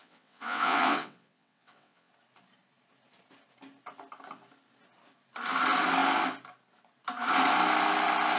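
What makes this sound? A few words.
sewing machine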